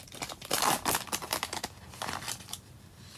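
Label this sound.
card pack wrapper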